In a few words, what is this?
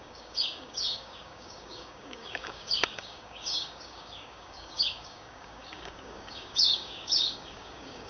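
bird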